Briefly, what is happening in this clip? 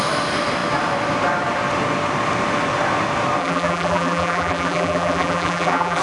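Trains in an underground station.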